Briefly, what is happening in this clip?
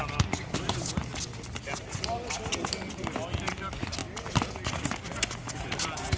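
A soccer ball kicked and bouncing on a hard court, with the scuffs and footfalls of players running, in a string of sharp knocks at irregular intervals. Players call out indistinctly throughout.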